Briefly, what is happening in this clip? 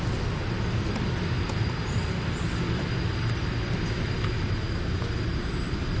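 Steady outdoor background noise.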